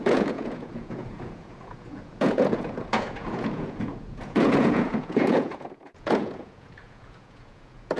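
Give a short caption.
Hollow plastic stadium seats clattering and knocking as they are tossed one after another onto a pile, in loud, irregular bursts.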